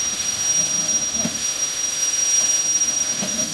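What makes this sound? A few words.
hiss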